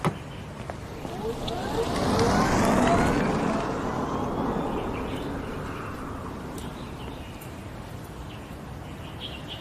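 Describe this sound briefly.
A car drives off.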